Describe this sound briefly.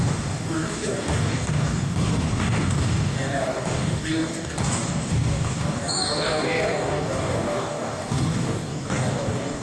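Basketballs bouncing on a hardwood gym floor.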